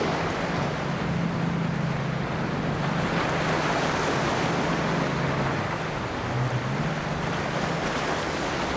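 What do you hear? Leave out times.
Surf and breaking waves rushing around a powerboat's hull as it runs through rough inlet water.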